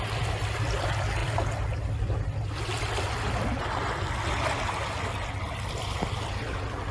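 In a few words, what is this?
ocean waves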